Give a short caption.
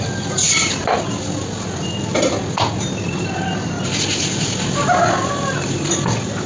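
Wooden rolling pin rolling chapati dough out on a round wooden board, with irregular sharp knocks and clacks of wood on wood.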